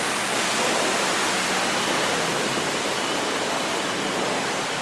Jay St, Brooklyn, NY, USA - MTA Cleaning Crew
MTA cleaning crew washing the floors and walls of Jay St - Metro Tech station.
30 March 2022, 23:50